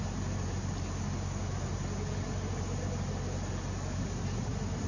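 A steady low hum with a faint rumble under it, swelling slightly at the very end.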